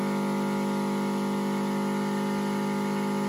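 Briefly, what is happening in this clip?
2002 Subaru WRX's turbocharged 2.0-litre flat-four engine running in gear on a chassis dyno at a steady engine speed.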